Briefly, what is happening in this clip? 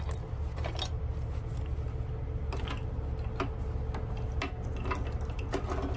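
Log truck's diesel engine running steadily.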